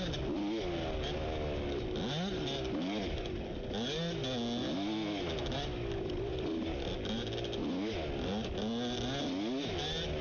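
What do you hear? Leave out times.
Dirt bike engine on the move, revving up and down continuously as the throttle is opened and closed through the turns, heard loud and close from a helmet-mounted camera.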